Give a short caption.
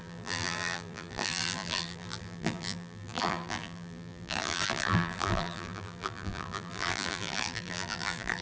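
Paperboard skincare boxes being opened and handled by hand: flaps rubbing and scraping, with scattered clicks and taps.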